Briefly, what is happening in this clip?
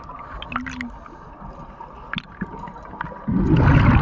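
A scuba diver's exhaled bubbles rushing from the regulator, heard underwater.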